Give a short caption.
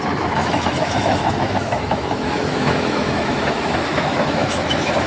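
Heavy diesel engine of earthmoving machinery running steadily with a dense mechanical rattle.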